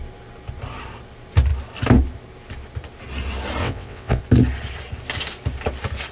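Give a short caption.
Shrink-wrapped cardboard trading-card box being handled and cut open with a pocket knife: a run of knocks and thumps as it is picked up and set on the mat.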